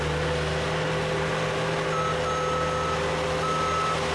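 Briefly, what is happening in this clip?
Dump truck backing up.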